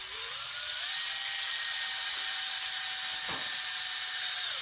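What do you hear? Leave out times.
Cordless drill with a 2 mm bit boring a hole through the wooden side bar of a beehive frame.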